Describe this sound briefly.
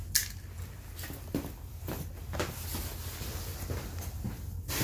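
Handling noises of small wires and a plastic connector: scattered clicks and knocks.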